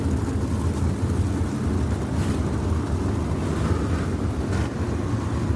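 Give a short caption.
A pack of 305 sprint cars' V8 engines running at slow pace under caution as the field circles the dirt oval, a steady low engine drone.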